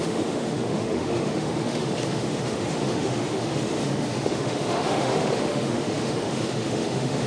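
Steady rushing outdoor ambience with no distinct events, swelling slightly about four and a half seconds in.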